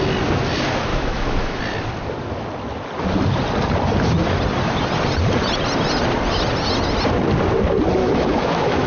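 Ocean surf breaking and washing over a rocky, pebbly shore as a steady wash of noise, dipping briefly about two seconds in.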